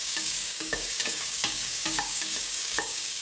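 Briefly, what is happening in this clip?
Cauliflower, bell pepper and onion sizzling in hot oil in a metal pan while being stirred, the utensil clacking and scraping against the pan many times.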